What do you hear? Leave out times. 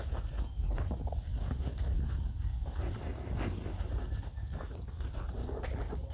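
Footsteps walking at an irregular pace over grass and bare dirt, heard as scattered soft crunches and scuffs over a steady low rumble.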